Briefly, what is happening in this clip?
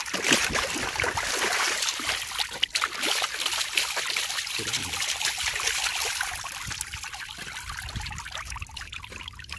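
Water trickling and splashing, with many small clicks, in two long spells.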